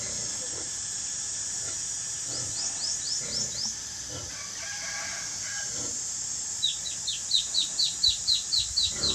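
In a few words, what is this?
duckling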